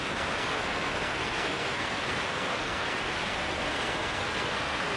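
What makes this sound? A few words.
river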